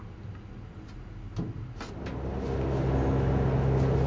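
Gondola lift machinery: a couple of sharp clacks, then from about halfway a steady low mechanical hum that grows louder as the cabin runs into the lift station.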